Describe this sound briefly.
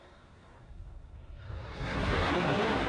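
Ocean surf.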